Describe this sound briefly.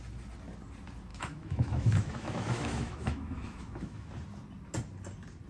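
A large hard-shell suitcase is shut and handled.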